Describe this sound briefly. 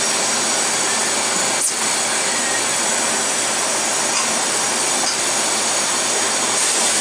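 DMG Mori Seiki DMU 50 five-axis vertical machining center running: a steady mechanical whirr with several faint high tones, broken now and then by a short click.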